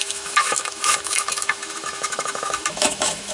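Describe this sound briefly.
Hands handling the opened plastic housing and metal armature and chuck assembly of a Peugeot 400W electric drill: scattered clicks and knocks.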